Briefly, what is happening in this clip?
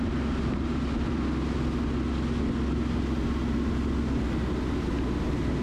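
A cabin cruiser's engine runs steadily under way at raised throttle.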